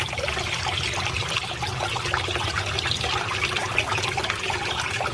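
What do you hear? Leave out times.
Water trickling and splashing steadily into a small garden pond.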